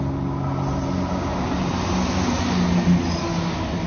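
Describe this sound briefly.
ScotRail Class 170 Turbostar diesel multiple unit running past, its diesel engine note rising and falling over a steady rumble of wheels on the rails.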